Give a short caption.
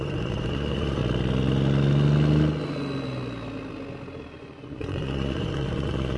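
Motor vehicle engine running and being revved.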